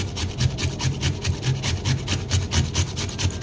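Raw potato being grated on a handheld metal grater: a wet rasping scrape in rapid repeated strokes.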